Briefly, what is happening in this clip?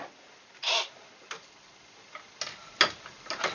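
Switch box being screwed to the drill column with a cordless drill.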